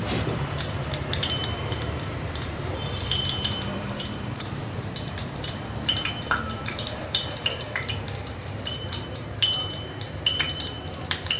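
Ghee heating in a small steel pan over a gas flame, crackling with irregular small pops and clicks as it comes up to piping hot, over a low steady rush.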